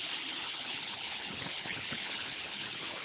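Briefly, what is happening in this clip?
Wheat-flour and semolina batter deep-frying in hot oil in a steel kadai: a steady sizzle as more ladlefuls of batter are poured in.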